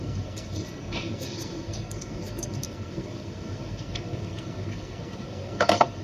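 Light clicks and taps of plastic phone parts, a handset's back frame and battery, being handled and set on a workbench, with a louder short clatter of several quick knocks near the end. A low steady hum runs underneath.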